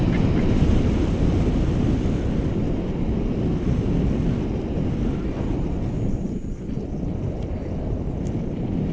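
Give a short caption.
Air rushing past the camera microphone in tandem paraglider flight.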